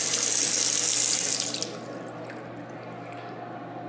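Bathroom sink faucet running, a thin stream of water splashing into the basin and drain, shut off about two seconds in. A low steady hum continues underneath.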